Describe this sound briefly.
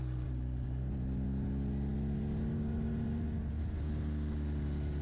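Yamaha TDM900's parallel-twin engine under way, holding steady revs for long stretches.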